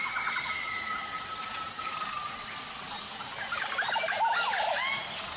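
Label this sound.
bird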